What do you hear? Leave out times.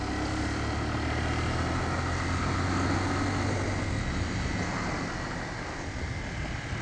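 Motorcycle engine running at a steady cruise, heard from on board with wind and road noise over it.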